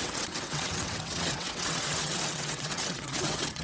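Crinkle tunnel's crinkly lining rustling and crackling without a break as a cat inside it bats and grabs at a hand.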